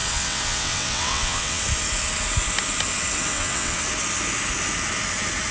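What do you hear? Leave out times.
Small electric motor of an RC truck whirring steadily while its tyres churn through shallow water and thin ice, with a steady hiss and a few faint clicks.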